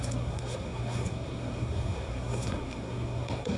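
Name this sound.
glitter shaker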